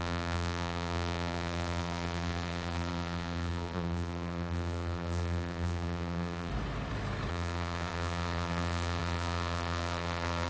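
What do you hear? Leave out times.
International medium-duty dump truck's diesel engine idling steadily, a constant low hum.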